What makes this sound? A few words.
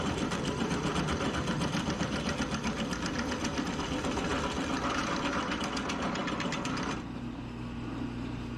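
drill press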